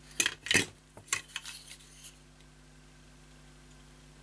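A quick run of sharp clicks and knocks of hard plastic parts being handled: the toy car's plastic chassis and the filler bulb's nozzle knocking together, bunched in the first two seconds and loudest around the first second.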